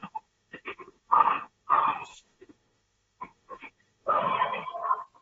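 Animal calls in short separate bursts, the loudest pair about one and a half seconds in and a longer run about four and a half seconds in.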